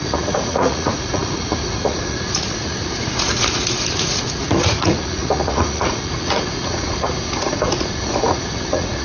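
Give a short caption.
Hands handling lab gear at a bench: a serological pipette being unwrapped from its paper-and-plastic sleeve, giving scattered rustles, taps and small clicks over a steady background hiss.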